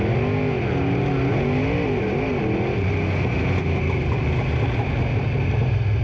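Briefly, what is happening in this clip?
Super Late Model dirt race car's V8 engine heard from inside the car.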